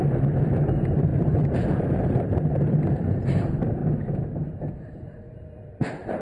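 Zierer family roller coaster train rumbling along its steel track, fading as it slows into the station. A single sharp clunk comes about five and a half seconds in.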